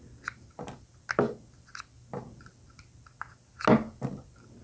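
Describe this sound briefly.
Scattered small clicks and rubbing as red rubber fins are slid out of a plastic Rycote cube mic flag frame and set down on a table.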